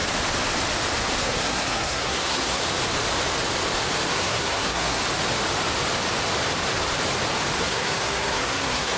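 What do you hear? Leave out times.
Steady rush of water from a mountain stream's waterfalls, an even noise without breaks.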